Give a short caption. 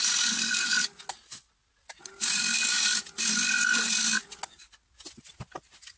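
Wood lathe spinning a wooden bowl while a turning tool cuts the inside.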